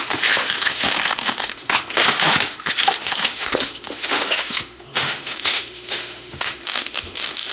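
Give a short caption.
Foil trading card pack crinkling and crackling as it is handled and torn open, in irregular rustles.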